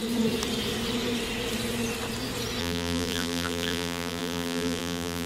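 Burzyan honeybees humming steadily around a log hive, a steady low-pitched buzz.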